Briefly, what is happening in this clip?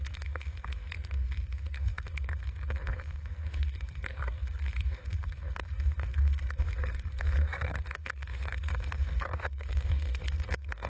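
Wind buffeting the microphone with a heavy, gusting rumble, over the hiss and slap of a windsurf board speeding through choppy water and throwing spray.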